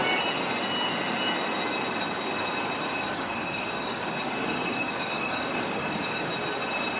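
Busy street noise as a light fire rescue truck pulls out of the station, with a steady high-pitched squealing whine over it.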